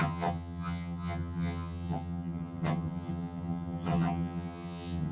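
Espresso portafilter and tamper being handled: scattered light metal clicks and taps while the coffee is readied for tamping, over a low steady hum.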